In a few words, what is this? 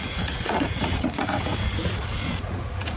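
fishing reel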